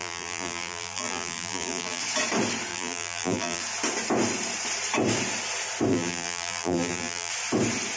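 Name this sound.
stirring pan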